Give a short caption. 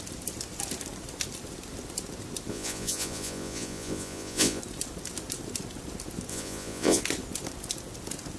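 Wood fire crackling in a fireplace: irregular sharp snaps and pops over a soft steady hiss, with a handful of much louder pops spread through.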